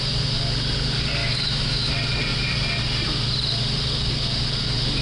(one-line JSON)
{"title": "埔里鎮桃米里, Nantou County - Mountain night", "date": "2015-04-28 23:49:00", "description": "Birdsong, Frogs chirping", "latitude": "23.94", "longitude": "120.92", "altitude": "503", "timezone": "Asia/Taipei"}